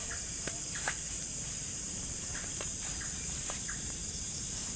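Night-time crickets trilling in a steady high-pitched chorus, with a few faint scattered ticks.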